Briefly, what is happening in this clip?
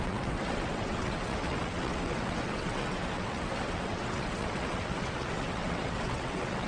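Steady rain, a dense even hiss of falling drops.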